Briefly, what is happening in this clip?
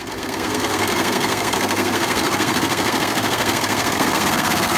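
Overlock (serger) sewing machine running fast as it stitches along the edge of plaid fabric, with a rapid, even stitching rhythm.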